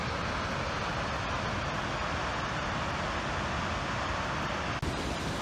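Large waterfall pouring down a rock face: a steady, even rushing of falling water, with a brief break about four and a half seconds in.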